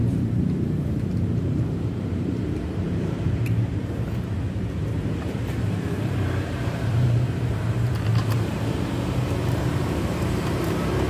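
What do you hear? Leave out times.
A motor vehicle's engine running close by.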